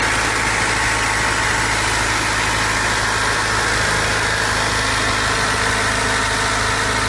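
1992 Honda Civic LX's 1.5-litre four-cylinder engine idling steadily, heard with the hood open. It is running at a raised cold-start fast idle of about 1500 rpm on its first start of the day in freezing weather.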